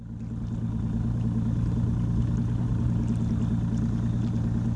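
Boat's outboard motor running steadily at trolling speed, a low even hum that fades in over the first second.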